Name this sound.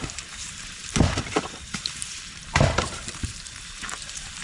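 axe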